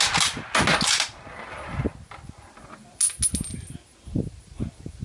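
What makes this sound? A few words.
rifle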